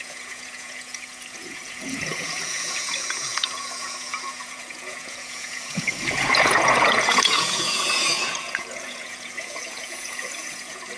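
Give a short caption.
A scuba diver's regulator heard underwater.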